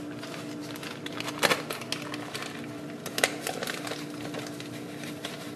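Paper instant-oatmeal packet crinkling as it is handled and opened, with dry oats poured out into a plastic bowl near the end; a faint steady hum runs underneath.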